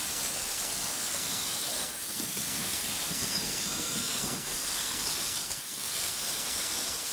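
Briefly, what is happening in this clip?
DeWalt angle grinder with a thin cutting wheel cutting through a steel truck frame rail.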